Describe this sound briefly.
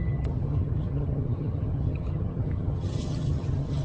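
Steady low rumble inside an E5-series Hayabusa Shinkansen passenger car: the train's running and cabin noise.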